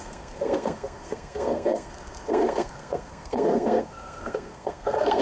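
Charcoal grill's coals being fanned with a flat hand fan: short rustling swishes, about one a second and irregular, with a few light clicks.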